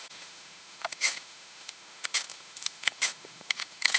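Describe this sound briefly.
Knife being batoned through firewood with a wooden baton.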